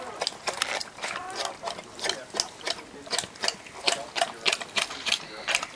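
Mother golden retriever licking her newborn puppy: quick, irregular wet smacking clicks, several a second.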